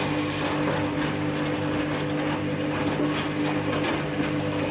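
Front-loading washing machine's motor humming steadily as the drum turns a tangled, very out-of-balance load, with a few short knocks.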